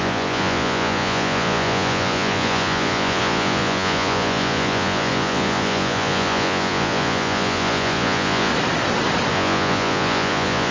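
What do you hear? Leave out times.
A large waterfall pouring: a steady, even rush of water noise that does not rise or fall.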